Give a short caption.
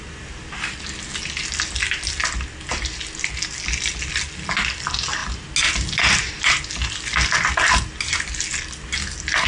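Chopsticks stirring minced pork and shredded white radish in a stainless steel bowl, with irregular clicks and scrapes against the metal.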